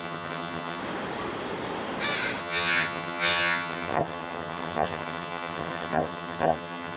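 A crow cawing three times in quick succession, followed by five sharp, irregularly spaced knocks, which are the loudest sounds.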